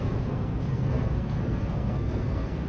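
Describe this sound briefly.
Steady low rumble of bowling balls rolling down the lanes, without a clear pin strike.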